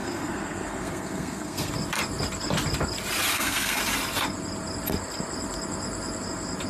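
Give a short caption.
Night insects chirping in a steady, rapidly pulsing high trill.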